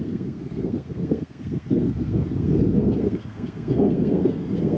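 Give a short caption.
Gusty wind buffeting the microphone.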